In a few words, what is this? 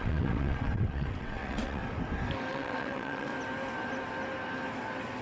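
e-bike motor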